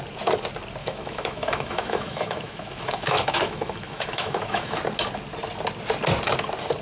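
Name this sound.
die-cutting machine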